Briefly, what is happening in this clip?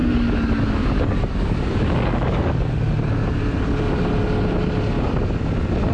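Benelli TRK 702 parallel-twin engine running at road speed, heard through wind noise on the microphone.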